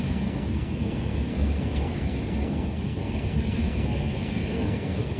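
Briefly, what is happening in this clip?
Indian Railways express train's coaches rushing past at speed.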